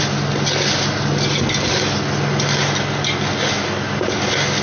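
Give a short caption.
A bare hand mixing a dry spice mix with chunks of jaggery in a steel pot: repeated soft crunching, rustling and scraping against the metal, over a steady low hum.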